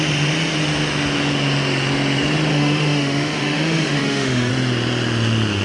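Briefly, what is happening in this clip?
Turbocharged diesel engines of Pro Stock pulling tractors at full power dragging the sled.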